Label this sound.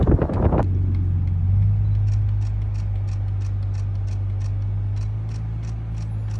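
vehicle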